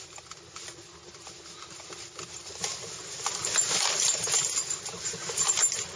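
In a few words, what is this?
car rattling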